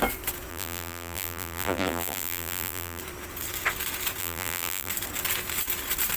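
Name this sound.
frying oil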